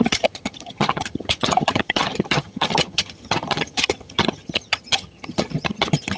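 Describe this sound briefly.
Bolo knives chopping into husked coconuts to split them open for copra.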